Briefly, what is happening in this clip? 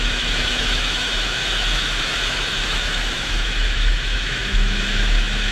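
Car driving at speed with its engine revving up, under a strong hiss of wind and road noise and heavy wind rumble on the microphone.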